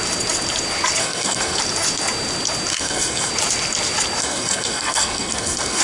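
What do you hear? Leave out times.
Sixteen-day-old Cardigan Welsh Corgi puppies lapping and smacking at food in a shared round feeding bowl, many small wet clicks with a few sharper ones, and faint puppy squeaks. A faint steady high whine runs underneath.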